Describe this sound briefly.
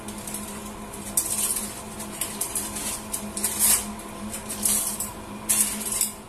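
Kitchen utensils and dishes clinking and scraping in short, irregular bursts, over the steady hum of a running kitchen appliance.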